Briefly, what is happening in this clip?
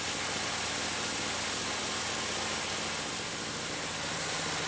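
Band sawmill running steadily, its blade sawing lengthwise through a large damar (Agathis) timber, with the drive's steady hum under the hiss of the cut.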